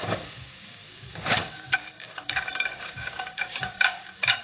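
Seafood and chopped onions and tomatoes sizzling in a hot frying pan on a gas stove. The pan is shaken and tossed, giving a run of knocks and clatters of the clam shells and the pan, some with a short metallic ring, thickest in the second half.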